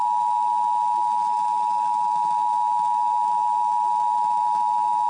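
Emergency Alert System attention signal: the standard two-tone alarm (853 and 960 Hz sounded together), coming from an FM radio through stereo speakers. It starts abruptly and holds steady and loud, announcing a Required Weekly Test alert that is about to be read.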